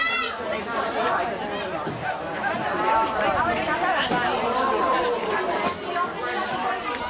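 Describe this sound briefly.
Spectators' voices chattering and calling out close by, several people talking over one another with no clear words.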